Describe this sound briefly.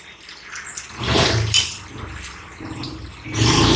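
Blanching water in a steel saucepan bubbling around a potful of fresh spinach leaves as it comes back to the boil.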